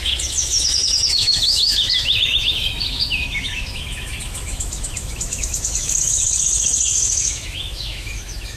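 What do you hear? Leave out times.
Songbirds singing and chirping almost without pause, with many quick high calls and repeated falling runs of notes, over a low rumble.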